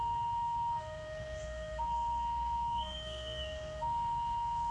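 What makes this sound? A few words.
crossing alarm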